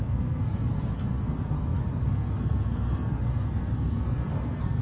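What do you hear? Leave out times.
Shinkansen bullet train running at speed, heard from inside the passenger car: a steady low rumble of wheels and air.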